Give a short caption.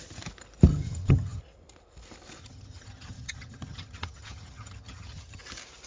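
Rustling, scraping and small clicks as rubber dry gloves on their cuff rings and a red fabric zip pouch are handled.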